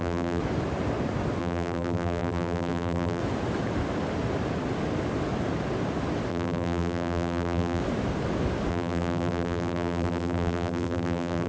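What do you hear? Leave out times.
Steady rushing of a fast river through whitewater rapids.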